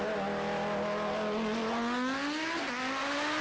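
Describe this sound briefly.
Turbocharged 3643 cc Audi Quattro hillclimb race car passing close at full throttle and accelerating away. Its engine note climbs.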